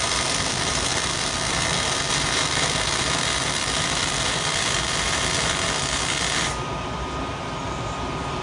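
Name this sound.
welding arc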